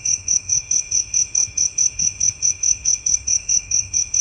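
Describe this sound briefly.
Crickets chirping at night.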